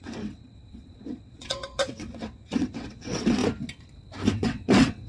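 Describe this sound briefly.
Stainless steel wood-stove parts and flue pipe sections being handled and fitted together: irregular metallic clinks and knocks, a dozen or so spread through the stretch.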